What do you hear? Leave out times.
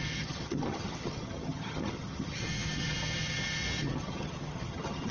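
Mobile phone buzzing on vibrate in three bursts.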